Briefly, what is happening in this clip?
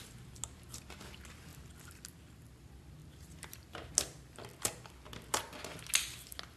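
A large mound of glossy glitter slime being kneaded and pressed by hand, making wet squishes and sharp popping clicks.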